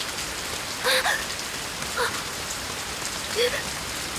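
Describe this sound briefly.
Heavy rain falling steadily.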